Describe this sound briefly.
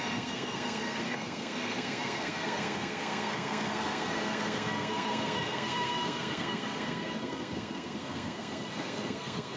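Northern Class 331 Civity electric multiple unit moving past at close range: the noise of its wheels on the rails.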